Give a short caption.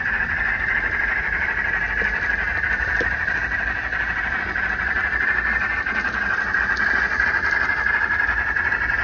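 Sound-fitted N gauge model of an Ivatt 2MT steam tank engine, its small onboard speaker playing steam running sounds while the train moves. The sound is steady and thin.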